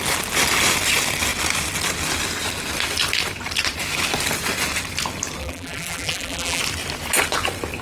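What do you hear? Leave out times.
Sauce-coated shrimp shells cracking and being peeled apart by hand, in irregular crunches and snaps, with the crinkle of disposable plastic gloves.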